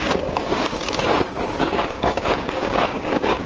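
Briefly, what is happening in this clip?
Close-miked crunching and chewing of soft shaved ice: a dense, continuous run of crisp crackles as mouthfuls are bitten and chewed, with two eaters' sounds layered together.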